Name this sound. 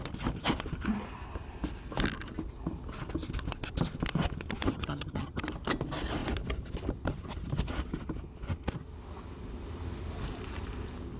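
handling noise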